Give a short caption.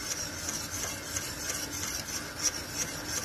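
Wire whisk scraping around a metal pot of cooking milk pudding mixture in steady, rhythmic strokes, stirred continuously as it heats and begins to thicken.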